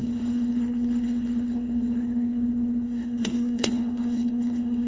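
Noodles being stirred in a ceramic bowl with a utensil, giving a few short clicks against the bowl, over a steady low electrical hum.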